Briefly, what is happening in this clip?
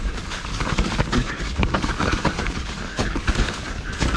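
Mountain bike riding down a rough dirt trail: tyres rolling over the ground with a steady low rumble, and many sharp clattering knocks as the bike and its chain rattle over bumps.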